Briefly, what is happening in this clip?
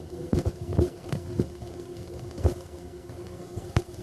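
A handful of soft, irregularly spaced clicks from a Nest thermostat as its ring is turned and its face pressed through the setup menus, over a faint steady hum.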